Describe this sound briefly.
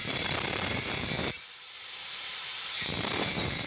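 Angle grinder with a thin 125 mm cutting wheel (0.8 mm, type 42) cutting through metal again and again.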